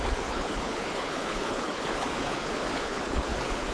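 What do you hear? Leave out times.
Fast, shallow mountain river rushing over a rocky riffle: a steady hiss of running water.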